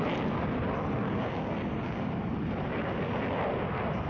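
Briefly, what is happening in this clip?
Loud, steady jet noise from Blue Angels Boeing F/A-18 Hornets, twin-engine jet fighters, flying overhead.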